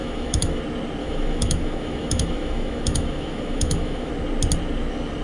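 A computer mouse button clicked about six times, roughly once a second. Each click is a quick, faint double tick of press and release.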